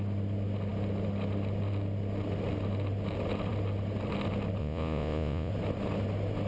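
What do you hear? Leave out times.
Single-engine propeller airplane's engine and propeller at takeoff power, heard from inside the cockpit: a loud, steady drone through the takeoff roll and lift-off.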